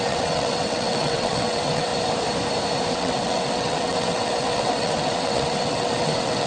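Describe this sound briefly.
Canister vacuum cleaner running steadily: a loud, even rush of air with a high motor whine over it.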